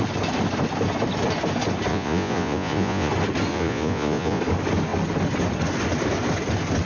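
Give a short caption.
Fintec 1107 mobile jaw crusher running under load, crushing limestone: a steady machine and engine noise with a dense, continuous rattle and knocking of rock.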